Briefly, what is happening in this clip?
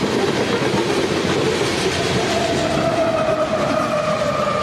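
Long freight train of coal hopper cars rolling past at speed, a loud, steady rolling noise.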